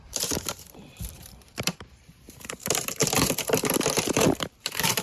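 Legs being broken off a wooden table by hand: a few sharp cracks at first, then a longer run of cracking and splintering wood in the second half.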